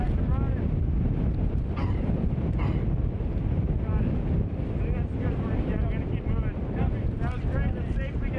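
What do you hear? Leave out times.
Strong wind buffeting the microphone, a steady low rumble.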